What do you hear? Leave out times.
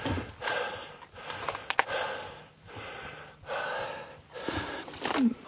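A man breathing heavily with repeated breaths while pushing through dry brush, twigs and leaves rustling and crackling.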